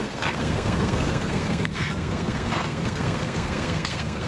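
Kayak paddle strokes on a canal skinned with thin ice: four brief splashing, crackling strokes about a second apart over a steady low rumble.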